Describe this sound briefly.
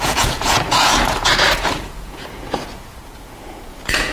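Scratchy rubbing and rustling as artificial flower stems are handled and pushed into dry floral foam.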